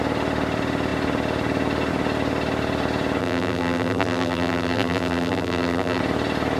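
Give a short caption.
A motor running steadily, a low even hum of several held tones, with a couple of faint ticks.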